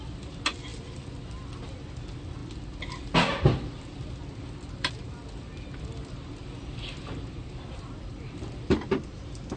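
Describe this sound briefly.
Plastic spoon scraping and knocking against a nonstick frying pan and a paper cup as fried rice is scooped into the cup: scattered sharp knocks.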